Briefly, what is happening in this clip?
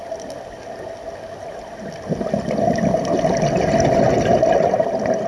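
Scuba regulator breathing heard underwater.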